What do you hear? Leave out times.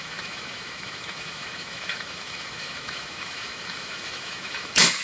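Steady rain with faint scattered ticks.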